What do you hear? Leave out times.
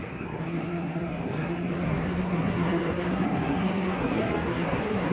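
Snowmobile engine running steadily at trail-cruising speed, a constant engine note under a wide rushing noise.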